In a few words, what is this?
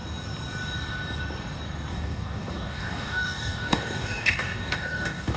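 tennis racket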